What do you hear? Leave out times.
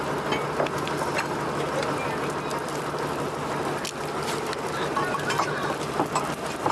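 Fishing boat's engine running steadily, with scattered sharp taps and clatter over a dense hiss.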